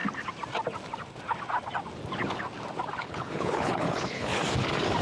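Cornish Cross broiler chickens clucking in short scattered calls, with a rustling, scraping noise about four seconds in as a feed trough is handled.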